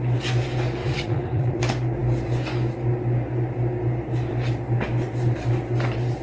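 Pages of a bound Qur'an being leafed through: a string of short papery flicks and rustles, several seconds apart, over a steady low hum.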